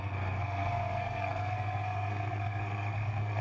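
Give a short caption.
Honda CB1000R inline-four motorcycle engine running at speed on a track, heard from a camera mounted beside the rear wheel and chain, over steady wind and road noise. Its pitch rises and falls slowly as the bike accelerates and slows.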